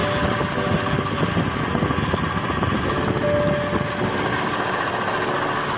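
Royal Enfield single-cylinder motorcycle engine running as the bike rides along, heard from the rider's seat as a steady, uneven low rumble.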